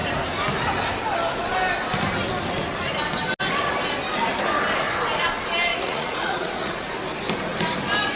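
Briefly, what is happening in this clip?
Basketball dribbled on a hardwood gym floor, amid the voices of spectators and players in the gym.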